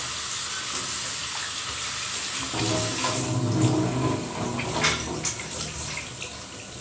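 Running water splashing as cleaned squid is rinsed under it, a steady hiss with a few small clicks of handling later on.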